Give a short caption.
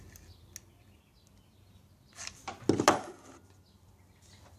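Small parts handled at a wooden workbench.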